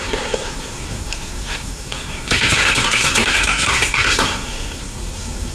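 Typing on a computer keyboard: a rapid run of keystrokes lasting about two seconds, starting just before the middle, with a few scattered key clicks before it.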